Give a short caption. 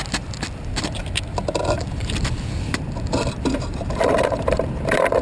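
Handling noise from a camera-mounted quadcopter on the ground.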